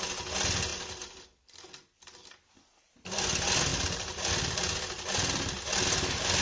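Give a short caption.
Sewing machine stitching fabric in stop-start runs.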